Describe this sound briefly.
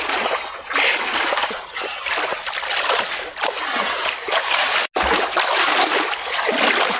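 River water splashing and sloshing as a person paddles and pushes through it in a large round metal basin, stroke after stroke.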